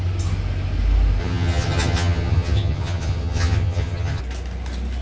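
Crunching and chewing of Lay's potato chips close to the microphone, a run of sharp crackles, followed by the crinkle of the plastic chip packet as a hand reaches in, over a low steady hum.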